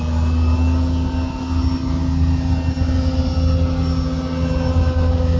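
Radio-controlled Taylorcraft model airplane's motor and propeller droning steadily in flight, the pitch drifting slightly as it passes, over a steady low rumble.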